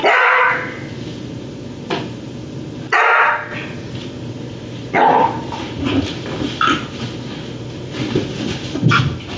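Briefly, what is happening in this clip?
A dog barking.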